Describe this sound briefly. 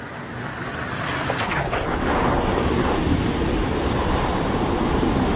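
Land Rover Defender TD5 engine running as the 4x4 approaches, growing louder.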